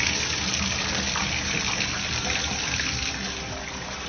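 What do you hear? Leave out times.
Running water splashing into a bathtub and over a wet French bulldog as it is rinsed and rubbed by hand; the flow swells and eases several times.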